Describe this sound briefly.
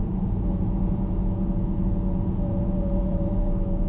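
John Deere 200LC excavator's diesel engine running steadily under load, heard from inside the cab. A steady pitched whine from the hydraulics comes and goes as the boom, arm and bucket work.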